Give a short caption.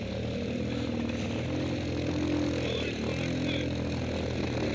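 Quad (ATV) engine running under load as it wades through water, its pitch shifting with the throttle.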